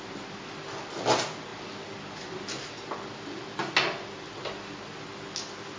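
Kitchen knife chopping lemongrass stalks on a wooden cutting board: a few irregular sharp knocks, the loudest about one and a half seconds in, over a steady low hum.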